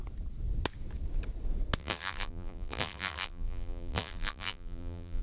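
A rapid string of shotgun shots from several hunters firing at a flushed rooster pheasant: about a dozen shots between about a half and four and a half seconds in, several in quick clusters. Wind rumbles on the microphone underneath.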